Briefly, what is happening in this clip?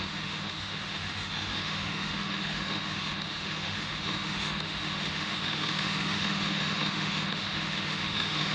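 Steady drone of a small engine-driven generator, slowly growing louder.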